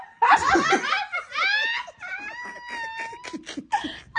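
People laughing and giggling, with a high-pitched voice rising into a long held squeal. Near the end a louder, sustained high voice starts.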